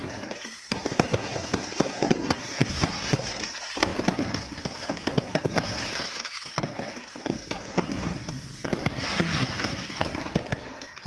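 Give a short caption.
Fireworks display going off continuously: a dense barrage of bangs and crackling from aerial shells and fountains over a steady high hiss, with only brief lulls.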